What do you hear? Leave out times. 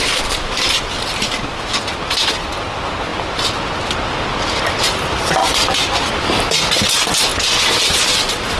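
A shovel is digging into stony, gravelly ground: irregular scrapes and clinks of the blade against stones and gravel.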